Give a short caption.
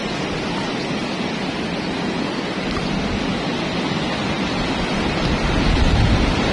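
Ocean surf breaking on a rocky shore, a steady wash of noise, with wind on the microphone.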